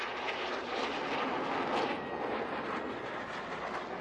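Loud, steady jet noise from Red Arrows BAE Hawk T1 jets passing in a display crossing, swelling a little about two seconds in.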